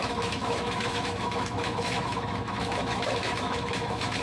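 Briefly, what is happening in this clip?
Electric chestnut-peeling machine running: a steady motor hum with quick, irregular rattling clicks of chestnuts tumbling inside its drum.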